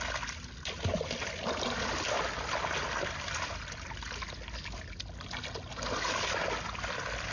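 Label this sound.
gold panning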